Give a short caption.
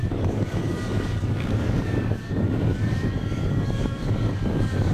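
Nitro glow engine and rotors of a 90-size Dyna-X RC helicopter flying aerobatics: a steady engine whine that rises and falls in pitch with the manoeuvres, over a low rumble.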